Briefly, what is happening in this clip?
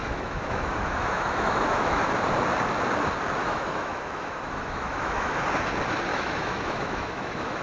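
Sea swell surging up and washing over a rocky shore.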